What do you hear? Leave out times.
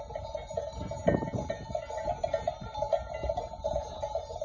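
Many bells on a walking flock of sheep clanking continuously in a dense jangle, over a low rumble.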